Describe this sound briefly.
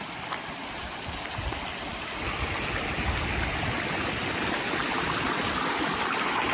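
Rushing stream water, a steady wash of noise that grows louder as it draws nearer, with a few faint clicks.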